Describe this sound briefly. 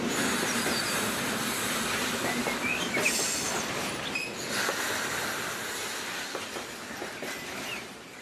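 HO scale model freight train rolling past, its wheels clicking over the rail joints with occasional short squeals from the wheels.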